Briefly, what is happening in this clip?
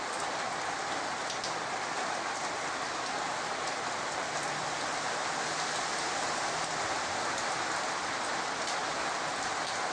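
Heavy rain falling steadily, with now and then a sharper tap of drops hitting a nearby surface.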